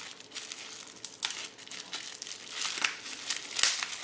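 Crinkling, rustling handling of packaging, with a few sharp clicks, the loudest a little before the end.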